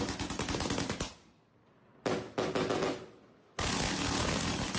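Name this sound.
firework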